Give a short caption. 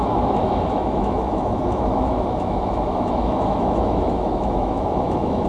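Steady rumble of interstate highway traffic passing in dense, slow-moving lanes, heard from inside a car stopped on the shoulder.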